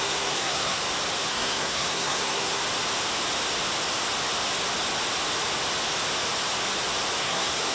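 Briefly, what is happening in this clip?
Loud, steady rushing noise heard from a camera riding on a JetCat turbine-powered model jet in flight: turbine exhaust and airflow over the airframe and microphone blended into one even roar with no clear whine.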